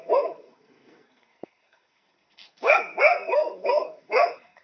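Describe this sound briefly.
Stray dogs barking in short bursts of four or five quick barks.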